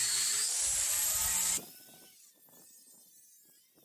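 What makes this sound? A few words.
power drill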